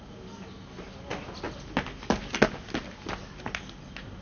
runner passing by
field-recording, footsteps, running, run-passing